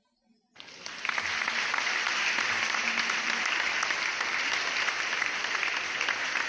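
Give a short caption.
Audience applauding, many hands clapping at once.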